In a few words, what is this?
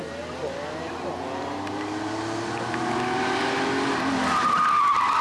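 rally car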